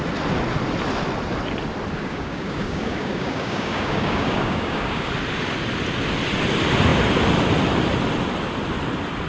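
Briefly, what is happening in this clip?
Sea waves breaking and washing over a stony beach.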